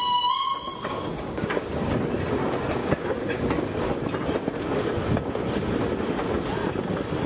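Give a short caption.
A 1928 German-built wood-fired steam locomotive running with its train, the wagons clattering steadily over the rails. Its steam whistle gives three short toots.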